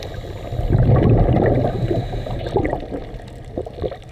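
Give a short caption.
Scuba regulator exhaust bubbles heard underwater.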